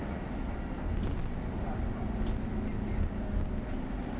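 Cabin noise of a Scania compressed-natural-gas articulated city bus: a steady low rumble from the engine, drivetrain and road, with a few light clicks and rattles.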